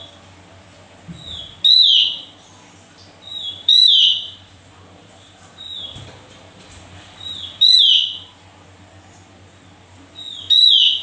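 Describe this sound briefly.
Small caged songbird calling over and over.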